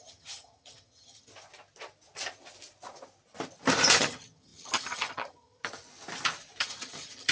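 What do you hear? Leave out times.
Canon i-SENSYS LBP6670dn laser printer going through its power-on initialization: a string of clicks and clunks from its mechanism.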